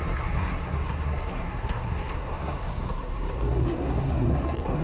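Car driving, heard from inside the cabin: a steady low rumble of engine and road noise with faint, regular ticking of the turn-signal indicator as the car turns.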